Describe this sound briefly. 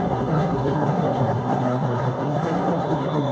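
Continuous rapid scratching of toothbrush bristles being rubbed to spatter paint onto paper for spray painting. It starts at the outset and runs at an even level with no pauses.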